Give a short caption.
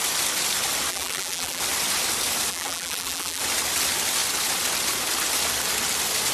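Decorative fountain's frothy water jet falling back into its shallow pool: a steady, even splashing hiss.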